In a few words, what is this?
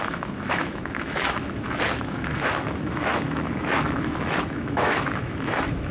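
footsteps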